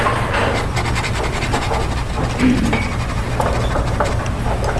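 A paintbrush scratching across canvas in many quick strokes, laying on oil paint.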